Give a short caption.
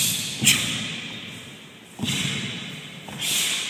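Taekwon-Do pattern techniques performed by two people.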